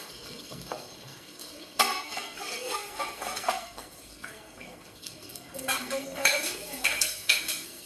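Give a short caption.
Metal spatula clattering and scraping against a wok in irregular bursts while stir-frying, over a steady sizzle of beef frying in oil.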